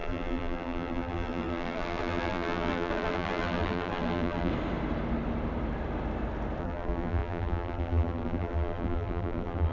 berlin, littenstr. - diffuse sound field in courtyard
diffuse sound field: echoes and reflections of the nearby christmas market fun fair. a helicopter appears at the end, maybe a sign for the increased security measures against terroristic threads this year...
Berlin, Deutschland, 5 December 2010, ~21:00